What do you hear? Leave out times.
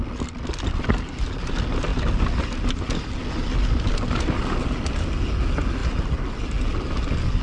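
Wind rushing over the camera microphone as a YT mountain bike rolls down a dirt singletrack, with tyre noise and scattered knocks and rattles from the bike over rough ground.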